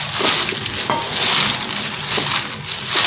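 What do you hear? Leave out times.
Thin plastic food-prep gloves crinkling and rustling as hands toss shredded chicken salad with herbs in a stainless steel bowl.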